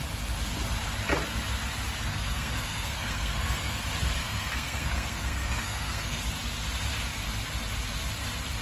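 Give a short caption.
Chicken pieces and onions sizzling in a nonstick frying pan as they are stirred with a plastic spatula, with a few light clicks of the spatula against the pan.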